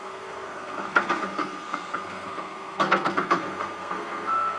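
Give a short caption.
Heavy construction machines, excavators among them, running on a demolition site, with a backup alarm beeping on and off. Several loud bangs cut through.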